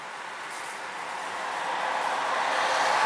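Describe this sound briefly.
A Transilien train passing: a BB 17000 electric locomotive with RIB stainless-steel coaches.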